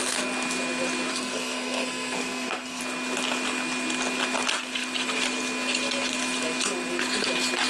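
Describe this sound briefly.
Trading card pack wrapper crinkling and tearing in the hands as a pack is opened, with scattered small clicks and rustles of handling over a steady low hum.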